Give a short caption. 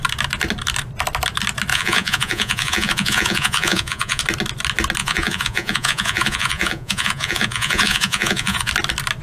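Continuous fast typing on a Filco Majestouch Ninja mechanical keyboard with stock Cherry MX Red linear switches and lubed stabilizers: a dense stream of key clacks, broken by a few short pauses.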